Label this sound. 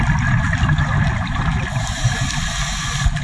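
water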